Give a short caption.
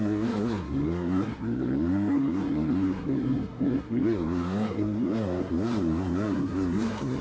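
Enduro motorcycle ridden off-road, its engine revving up and down continually with the throttle, with occasional knocks from the bike over rough ground.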